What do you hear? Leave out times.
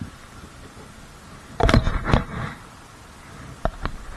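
A handful of sharp knocks and clunks from gear being handled in a small boat.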